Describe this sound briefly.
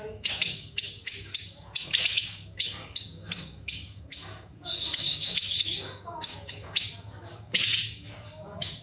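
Siri-siri songbird singing a long, rapid run of sharp, high-pitched notes and fast rattling trills, broken by a few brief pauses.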